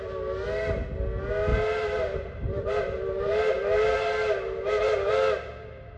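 Loud steam whistle on a Case steam traction engine, sounding a chord of several notes in a few long blasts that waver in pitch, and stopping about five seconds in.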